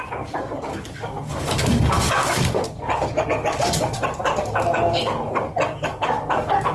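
Ayam ketawa (laughing chicken) roosters crowing and clucking, loudest about two seconds in, followed by a busy run of short repeated calls.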